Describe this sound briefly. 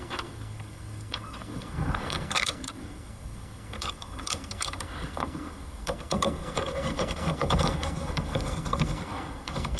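Hand screwdriver with an Allen bit tightening the bolts of an NRG steering wheel onto its quick-release hub: irregular small metal clicks and light scraping, with a few sharper ticks.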